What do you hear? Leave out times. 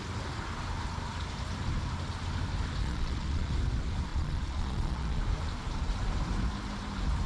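Wind buffeting the microphone.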